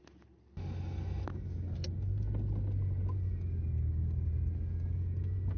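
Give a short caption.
A few light clicks and knocks around a car door.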